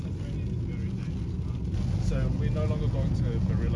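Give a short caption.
Steady low road and tyre rumble inside the cabin of a car driving on a wet road in the rain.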